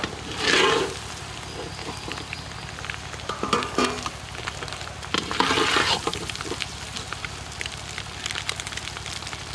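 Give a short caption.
Food frying and sizzling in a large iron kadai.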